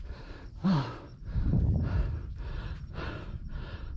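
A person panting hard, out of breath, quick breaths about three a second with a short falling voiced gasp about a second in. A low rumble comes up briefly around the middle.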